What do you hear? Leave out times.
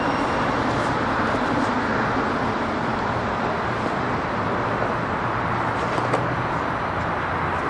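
Two-car light rail train rolling in and slowing to a stop at a station platform, its running noise steady.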